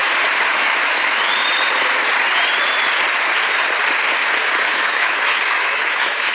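Audience applauding: dense, steady clapping from a large crowd, easing a little near the end.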